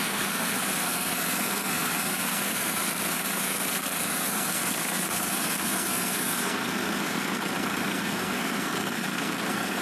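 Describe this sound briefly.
Kubota L5018 tractor's diesel engine idling steadily.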